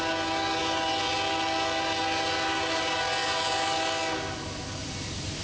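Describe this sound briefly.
Norfolk Southern GE Dash 9 diesel locomotive blowing its air horn in the grade-crossing signal of long, long, short, long blasts. After the horn stops, the locomotives' diesel engines and the train's wheels carry on with a loud, steady rumble as they pass.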